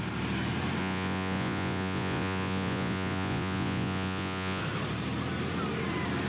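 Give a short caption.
Sonalika DI-50 RX tractor's diesel engine running steadily as the tractor drives along, heard close up from the driver's seat.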